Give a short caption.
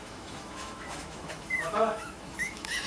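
Young Staffordshire bull terrier puppies whimpering and squeaking in short, high, rising-and-falling whines.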